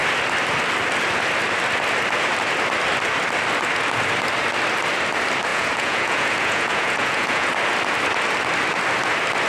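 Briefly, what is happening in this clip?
Audience applauding in a large hall.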